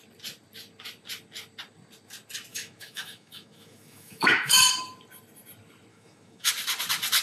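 Watercolour brush dabbing and stroking on mixed media paper: faint soft ticks, about three or four a second, a brief knock with a short ring about halfway through, then a second of quicker, louder brushing near the end.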